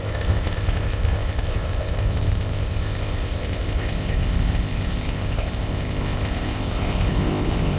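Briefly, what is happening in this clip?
1928 Ford Model A four-cylinder flathead engine on a homemade tractor idling steadily.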